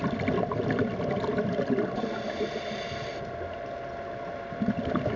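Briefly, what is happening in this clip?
Scuba diver breathing through a regulator underwater.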